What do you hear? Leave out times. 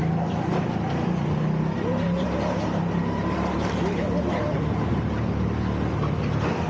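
Go-kart engine running hard under the driver, heard onboard, its pitch rising and falling gently with the throttle through the corners, over a steady haze of tyre and wind noise.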